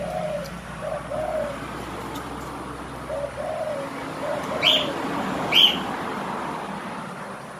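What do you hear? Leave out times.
Spotted dove cooing: a series of soft two- and three-note phrases.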